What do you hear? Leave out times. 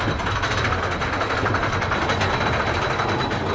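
Mine-train roller coaster running along its track, heard from a seat on the train: a steady low rumble of the cars rolling.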